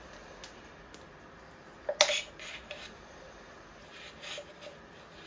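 Light clicks and taps of metal cookware being handled, with one sharper metallic clink about one and a half seconds in that rings briefly.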